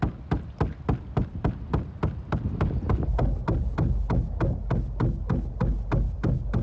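Choppy wind-driven waves slapping against a boat hull in a quick, steady series of knocks, about four or five a second, over a low wind rumble on the microphone.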